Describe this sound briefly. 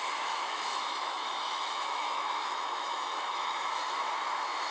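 Bombardier Q400 turboprop taxiing, its two turboprop engines and six-bladed propellers giving a steady whine with several held high tones.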